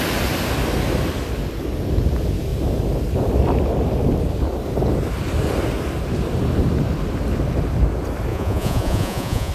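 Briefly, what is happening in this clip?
Small sea waves breaking and washing up a sand-and-shingle beach, the surf swelling and easing as each wave runs in, with wind noise on the microphone.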